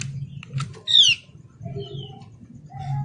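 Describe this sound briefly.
Female Javan grey-throated white-eye (opior jawa) calling.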